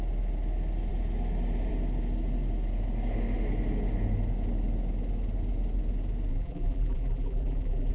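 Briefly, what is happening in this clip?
Steady low rumble inside the cabin of a Toyota Estima Hybrid waiting in traffic.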